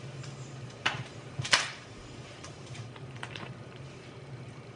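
A metal utensil clacks against a frying pan twice, about one second and just under two seconds in, the second the louder, over a steady low hum.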